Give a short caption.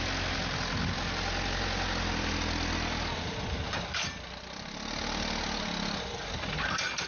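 JCB backhoe loader's diesel engine working under load as the front bucket pushes and lifts soil, its note rising and falling with the work. Scattered knocks and clanks sound over the engine.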